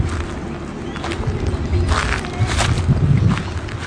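Irregular footsteps on dry leaf litter, with a low rumble beneath.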